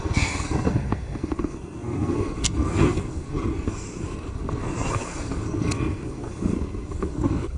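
Wind buffeting the microphone of a chest-mounted action camera: a rough, gusting low rumble, with a few short knocks from handling the kayak paddle and fishing gear. The rumble eases off near the end.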